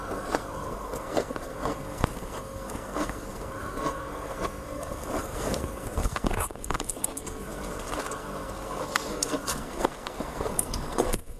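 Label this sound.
ice chewing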